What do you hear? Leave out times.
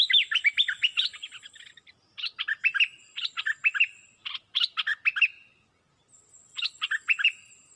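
Caged decoy bulbul (merbah lekir) singing to lure wild birds: phrase after phrase of quick, chattering notes with short pauses between them. A thin, high, steady note comes and goes in the background.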